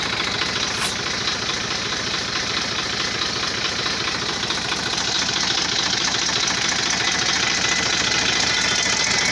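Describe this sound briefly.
TAFE 1038 DI tractor's diesel engine idling with a fast, even knocking beat.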